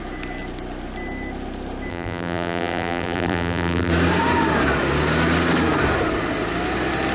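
A small SUV's engine revving hard as it tries to drive out of deep bog mud with its wheels spinning. The revs climb about two and a half seconds in and rise and fall with the throttle, with a whine rising and falling along with them. A faint intermittent beeping sounds during the first two seconds.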